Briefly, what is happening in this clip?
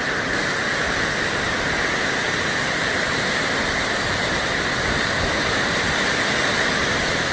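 Small surf breaking and washing up a sandy beach as a steady rush of noise, with wind rumbling on the microphone.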